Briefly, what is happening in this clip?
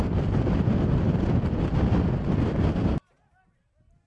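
Wind buffeting an outdoor field microphone.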